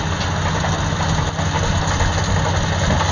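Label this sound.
combine harvester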